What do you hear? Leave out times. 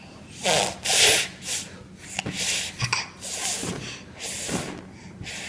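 A toddler puffing and blowing over and over at birthday candles.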